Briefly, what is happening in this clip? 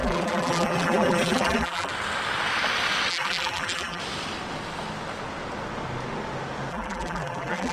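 Rushing stream water, heard across several edited clips that cut abruptly from one level to another.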